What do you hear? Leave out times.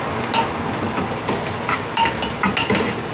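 A metal spoon stirring and scraping in a steel cooking pot, with irregular clinks and knocks against the metal, over a steady sizzle of frying.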